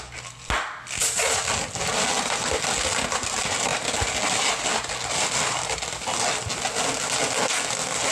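Inflated latex modelling balloons squeaking, creaking and rubbing against each other as they are twisted and wrapped by hand, with one sharp snap a little under a second in.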